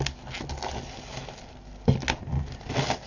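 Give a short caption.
Plastic shrink-wrap being peeled and crinkled off a vinyl record sleeve: irregular crackling rustles.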